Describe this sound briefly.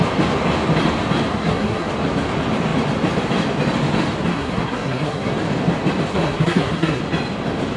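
Freight train cars rolling past on the rail line, a steady rumble of wheels on rail with clicks from wheels passing over rail joints.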